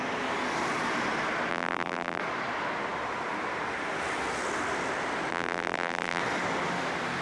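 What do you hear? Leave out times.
Street traffic: engines running and vehicles passing one after another, their tyre and engine noise swelling and fading several times.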